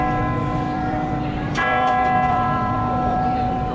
Kungsholmen, Stockholm, Suecia - town hall bells
Les dotze en punt a l'Stadshus.
Stadshus at twelve o'clock.
Las doze en punto en Stadhus